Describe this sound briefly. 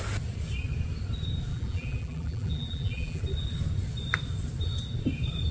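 Outdoor ambience.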